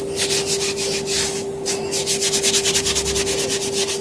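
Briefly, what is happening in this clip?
Sponge pad rubbing a wood finish into a wooden panel in quick back-and-forth strokes, faint, over a steady low hum.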